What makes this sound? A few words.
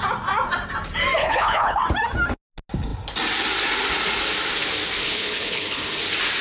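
water spray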